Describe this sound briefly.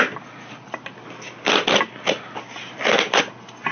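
Flat cardboard mailer box being handled and opened by hand: short crackling rustles of cardboard, four or five separate bursts with quiet in between.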